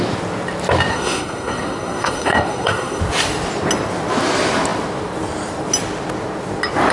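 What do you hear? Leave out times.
Steel parts clinking and knocking as a steel sleeve is handled and set down over a transmission shaft and clutch pack. There are several separate sharp clinks.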